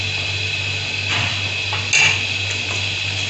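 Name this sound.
hum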